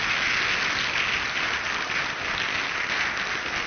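Audience applauding: many hands clapping at once, steady and loud, beginning to thin a little near the end.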